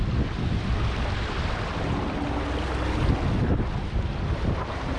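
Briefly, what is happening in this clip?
Wind buffeting the microphone and sea water rushing and splashing past the hull of an offshore racing trimaran under way in rough seas.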